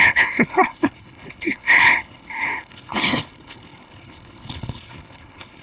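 Crickets chirring in a steady high-pitched drone, with a few short voice sounds in the first second and a brief noise about three seconds in.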